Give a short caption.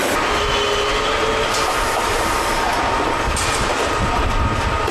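Car assembly-line machinery running: a steady mechanical din with a low rumble, faint whining tones and a few sharp clicks and clanks.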